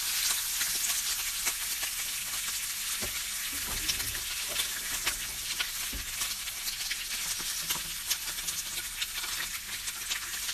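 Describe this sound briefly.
Bacon pieces frying in a pan: a steady sizzle dotted with crackles, with a wooden spatula now and then knocking and stirring them in the pan.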